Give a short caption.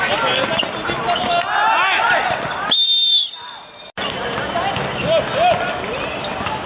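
Footballers shouting to one another during play, with sharp thuds of the ball being kicked.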